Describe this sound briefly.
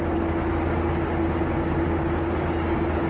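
Cabin noise of a Boeing 737-800 in flight, heard from a window seat over the wing: the steady drone of the CFM56-7B turbofan engines and the rush of airflow, with a constant hum.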